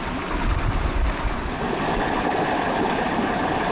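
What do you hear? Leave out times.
Shallow creek water rushing and rippling over rocks, a steady noise.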